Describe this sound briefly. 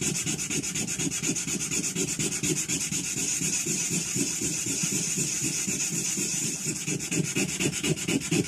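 320-grit sandpaper rubbed by hand in quick back-and-forth strokes on the steel head of a ball-peen hammer, taking paint off back to bare metal.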